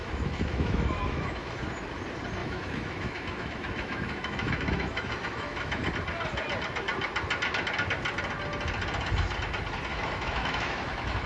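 Cobra's Curse steel roller coaster train rumbling along its track, with a run of rapid, even clicking in the middle stretch.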